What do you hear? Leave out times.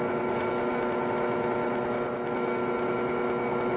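Drill press boring through the thin steel of an old saw blade.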